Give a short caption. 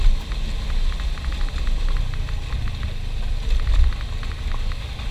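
Low rumble of wind and riding noise from a scooter on a gravel dirt track, overlaid with many small irregular clicks: the faulty microphone crackling.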